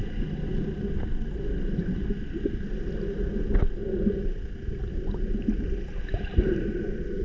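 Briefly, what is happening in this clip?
Muffled underwater noise picked up by a camera filming beneath the surface: dense low water rumble and sloshing with scattered clicks and knocks, over a steady high hum.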